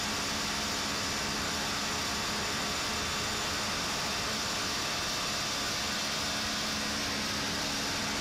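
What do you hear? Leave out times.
Porsche 911 GT3 Cup's naturally aspirated flat-six race engine heard from inside the cockpit at full throttle.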